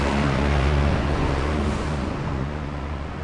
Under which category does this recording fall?
Soundscapes > Urban